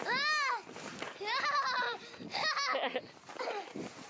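A young child's high-pitched wordless squeals, three in a row: the first rises and falls, the next two waver. Between them comes the scuffing of boots in snow.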